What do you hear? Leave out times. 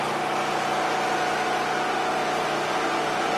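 Firman P03501 portable gas generator running steadily just after starting, unloaded, with an even engine hum.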